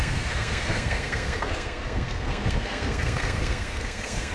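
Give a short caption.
Riding noise on an action camera: wind rushing over the microphone with a heavy low rumble, mountain bike tyres rolling over a dirt trail, and scattered knocks and rattles from the bike over bumps.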